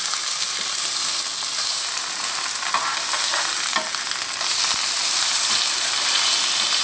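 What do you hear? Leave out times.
Dried pollack sizzling in hot oil in a nonstick frying pan, with a spatula scraping and knocking against the pan a few times.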